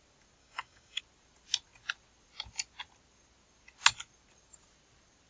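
Irregular single keystrokes on a computer keyboard as a phone number is typed, about ten separate clicks with uneven pauses, the loudest about four seconds in.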